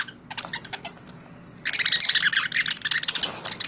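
Budgerigars chirping: a few short chirps, then a loud burst of fast, dense chatter lasting about two seconds from a little before the halfway mark.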